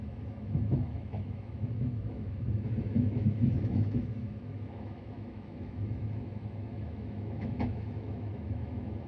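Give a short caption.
Sr1 electric locomotive running at speed.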